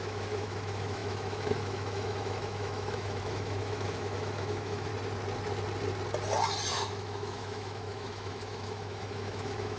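Induction cooker running at 1000 W under a stainless steel pot of water: a steady hum with a hiss over it. About six and a half seconds in there is a short metallic scrape as the pot's steel lid is slid aside.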